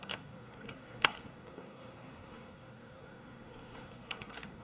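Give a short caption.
Hard plastic parts of a G1 Sixshot Transformers figure clicking and snapping as they are rotated and locked into place by hand. The clicks come irregularly.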